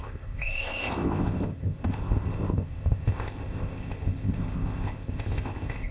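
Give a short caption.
Mountain bike being ridden down a rough downhill track: wind buffeting the microphone over a steady rumble of tyres on dirt and the rattle and knock of the bike over bumps, with about five short high squeals spread through it.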